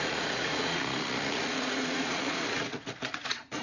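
Computer-controlled pattern sewing machine stitching leather held in a moving clamp frame, running fast and steadily. It stops about three seconds in, followed by a few clicks and a short high beep near the end.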